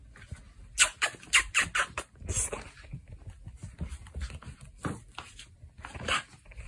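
Patter and clicks of a Griffon puppy's paws as it scampers about: a quick run of sharp clicks about half a second in, then scattered taps.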